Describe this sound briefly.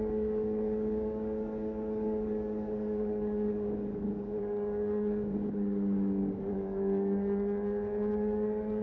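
Honda CBR600RR's inline-four engine breathing through an aftermarket Leo Vince exhaust, heard on board at speed.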